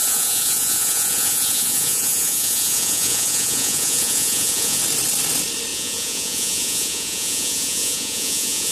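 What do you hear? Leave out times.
MIG welding arc on steel, a steady high-pitched hiss.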